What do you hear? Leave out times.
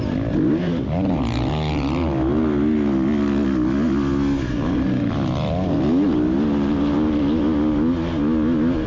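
Husqvarna FC350 four-stroke single-cylinder motocross engine heard close from the rider's helmet, its revs constantly rising and falling as the throttle is opened and chopped. Short bursts of rushing noise come in a couple of times.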